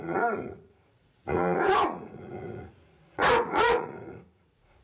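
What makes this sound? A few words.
dog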